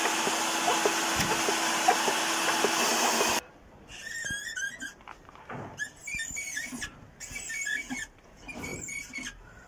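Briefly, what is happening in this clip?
Electric diamond core drill running with a steady hum and loud hiss.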